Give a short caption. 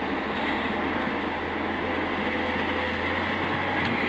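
Heavy diesel engines running steadily: a diesel locomotive idling at the head of a spoil train and a Volvo tracked excavator working alongside.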